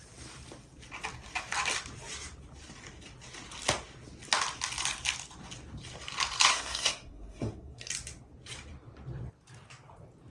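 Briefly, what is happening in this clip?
Fresh ears of corn being husked by hand: the green husks tear and rustle in short strokes.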